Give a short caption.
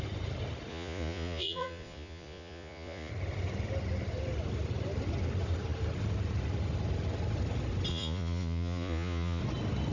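Dense street traffic of motorcycles and cars, with engines running as a steady low hum.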